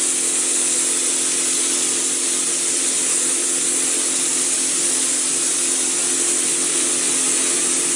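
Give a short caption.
Air compressor running steadily, with a constant hiss of compressed air for a drywall texture hopper gun.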